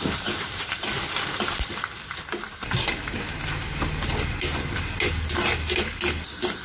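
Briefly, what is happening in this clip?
Coconut slices, ginger and garlic frying in hot coconut oil in a clay pot. The oil sizzles while a metal ladle stirs, with frequent clicks of the ladle against the pot.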